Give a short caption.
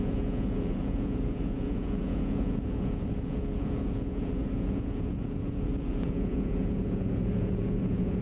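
Steady drone of large marine diesel engines, with a few steady low tones.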